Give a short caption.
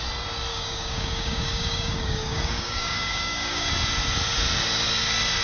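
Chaos 450PRO RC helicopter in flight.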